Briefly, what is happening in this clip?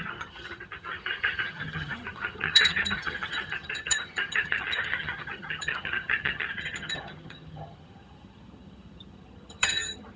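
Metal teaspoons stirring tea in glass cups, a fast run of small clinks of spoon against glass.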